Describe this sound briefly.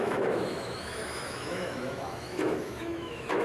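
Electric RC race cars on an indoor carpet track, their motors whining high and rising and falling in pitch as the cars accelerate and brake through the corners.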